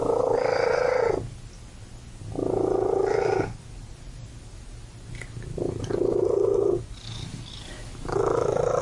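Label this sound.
cat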